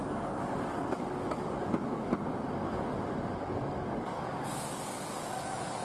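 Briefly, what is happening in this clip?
A Class 185 diesel multiple unit pulls out.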